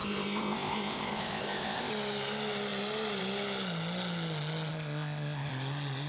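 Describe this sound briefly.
Diesel Dodge Ram pickup pulling a sled at full throttle. Its engine note climbs steadily.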